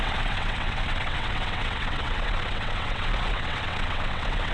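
Piper PA-22 Tri-Pacer's piston engine and propeller running steadily at low rpm, heard loud from inside the cabin.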